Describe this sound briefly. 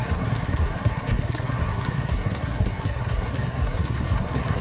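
Motorbike engine running steadily, its pitch holding even with no clear revving up or down.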